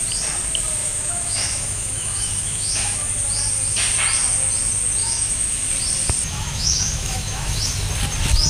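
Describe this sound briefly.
Woodland ambience.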